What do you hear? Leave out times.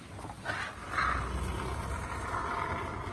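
Aerosol can of expanding spray foam being dispensed through its straw nozzle.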